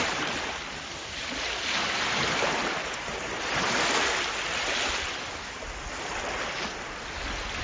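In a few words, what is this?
ocean waves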